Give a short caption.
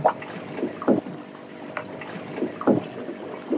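Water lapping against the hull of a small drifting fiberglass boat, with irregular soft slaps and splashes.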